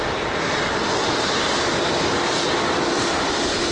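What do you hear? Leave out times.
Boeing 787-9 airliner taxiing on its General Electric GEnx turbofan engines: a steady jet rush with a faint thin whine.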